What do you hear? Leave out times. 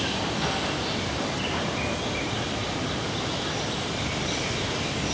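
Outdoor garden ambience.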